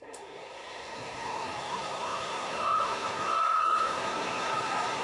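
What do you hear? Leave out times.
Electric handheld air blower switched on at its lowest power setting.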